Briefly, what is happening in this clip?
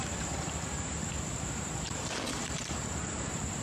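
Steady high-pitched insect drone over outdoor hiss.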